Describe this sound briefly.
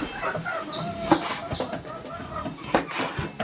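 Birds chirping in repeated runs of short, high, falling notes, with lower chicken-like clucking calls among them. A few sharp knocks are spread through.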